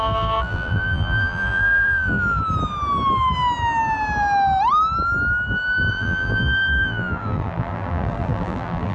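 Emergency vehicle passing on a highway: a steady horn blast of several tones, then a wailing siren that holds high, slides slowly down, jumps sharply back up and fades out about 7 s in. Traffic noise runs underneath.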